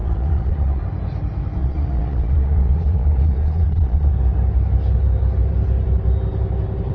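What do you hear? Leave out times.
Engine and road rumble of a moving vehicle heard from inside its cabin, with a steady mechanical whine over the low rumble.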